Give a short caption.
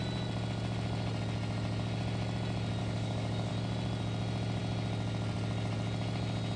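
Rock bouncer buggy's engine idling steadily.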